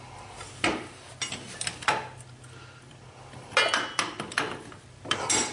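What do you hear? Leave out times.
Steel parts of a Kubota BX24 three-point hitch clinking and knocking as a bracket, its pin and retaining clip are worked into place by hand: about eight separate sharp metal knocks over a low steady hum.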